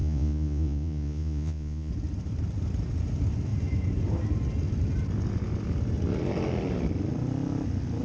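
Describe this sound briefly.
Motorcycle on the move, heard from the rider's seat: the engine runs under a heavy rush of road and wind noise.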